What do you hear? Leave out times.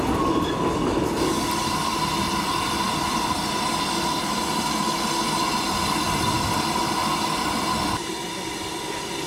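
Narrow-gauge steam train passing: a small saddle-tank locomotive working by with a rake of goods wagons, the wheels clattering over the rail joints.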